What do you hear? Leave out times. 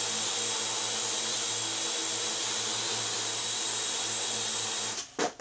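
Parrot AR.Drone quadcopter hovering, its four motors and propellers making a steady whirring hum.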